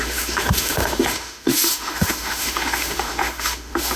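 Spatula stirring thick, wet puppy mush on a plate, with a few short knocks, the loudest about a second in.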